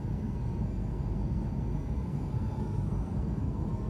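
Jet airliner cabin noise during the landing rollout: a loud, steady low rumble of the engines and the wheels rolling on the runway.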